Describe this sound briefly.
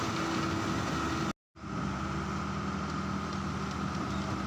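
An engine idling steadily.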